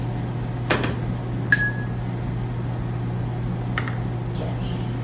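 Light clicks and taps of painting supplies being handled and put away on a table, with one short ringing clink about one and a half seconds in, over a steady low hum.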